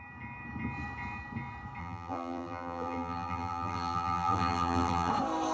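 Diesel locomotive sounds for a model EMD diesel: a bell ringing about three times a second, then two blasts of a multi-note air horn over a steady engine rumble.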